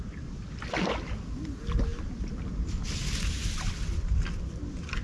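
Hooked carp splashing at the surface while being played on a margin pole's elastic: a couple of sharp splashes about a second and one and a half seconds in, then a longer wash of water about two and a half seconds in.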